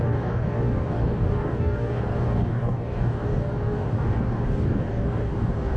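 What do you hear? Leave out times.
Motor scooter engine running while riding.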